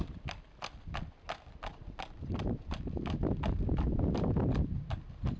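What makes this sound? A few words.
horse hooves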